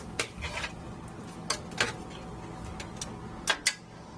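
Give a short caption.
Long metal spoon clinking and scraping against a large aluminium pot as the stock in it is stirred: irregular light clinks.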